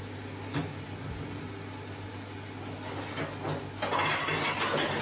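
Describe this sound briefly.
Household clatter: irregular clinks and knocks of hard objects being handled, in clusters, over a steady low hum.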